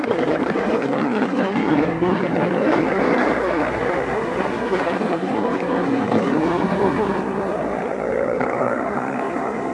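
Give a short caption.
Kawasaki Ninja 250 sport bike's engine heard onboard at speed, its pitch climbing as it revs up and dropping back several times with gear changes and corners, over steady wind rush on the microphone.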